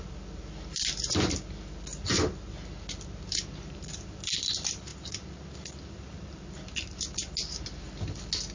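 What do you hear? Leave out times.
Shells being pulled off cooked shrimp by hand: irregular crisp crackling and snapping of shell, in short clusters with gaps between.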